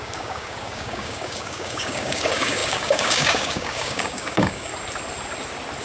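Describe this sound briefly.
Stream water flowing steadily around a bamboo raft being poled through shallow water.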